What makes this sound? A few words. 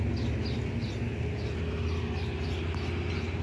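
traffic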